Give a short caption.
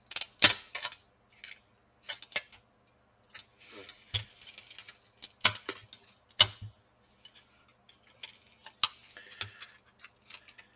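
Plastic fan shroud and metal heatsink of a graphics card cooler being handled and pried apart with a thin tool: scattered clicks, taps and knocks with short quiet gaps.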